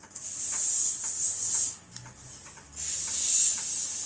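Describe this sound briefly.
Battery-operated lucky cat (maneki-neko) figure waving its paw.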